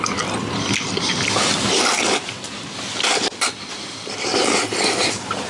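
A person slurping wide potato-starch noodles, several short hissing slurps a second or so apart, with chewing in between.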